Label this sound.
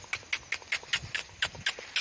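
tongue click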